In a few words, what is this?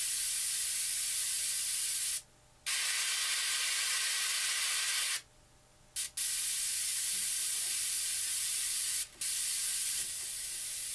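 tweeter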